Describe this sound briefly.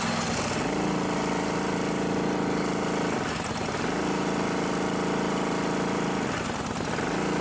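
Engine of the hydraulic CEB press's power unit running fast.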